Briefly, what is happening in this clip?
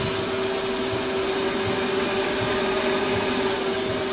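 Milling machine motor running with a steady, even hum.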